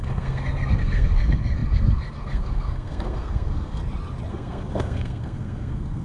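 Wind buffeting the microphone in a low, steady rumble, over the splashing of a hooked bass being reeled in to the bank; a short sharp splash or knock comes about four and a half seconds in.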